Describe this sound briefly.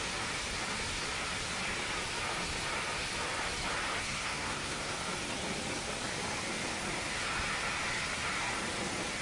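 Dry ice blaster running continuously, its nozzle giving a loud, steady hiss of compressed air driving dry ice pellets.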